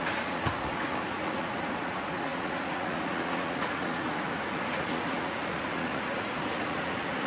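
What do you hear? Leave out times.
Steady hiss and hum of a professional kitchen's gas range and extraction, with a few light clinks and knocks as a spatula stirs crumbs in a small steel saucepan.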